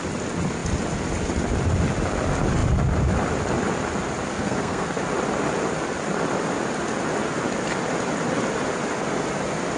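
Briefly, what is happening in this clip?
Heavy tropical rain pouring down steadily on leaves, ground and roofs.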